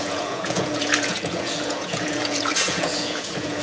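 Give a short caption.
Electrolux Turbo LT12F 12 kg top-load washing machine agitating a load of clothes in water: water sloshing and churning over a motor hum that cuts in and out in short, regular pulses.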